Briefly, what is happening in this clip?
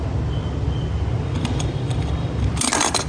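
A small plastic toy being handled.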